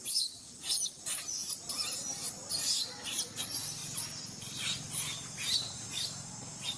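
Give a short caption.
Insects droning steadily at a high pitch.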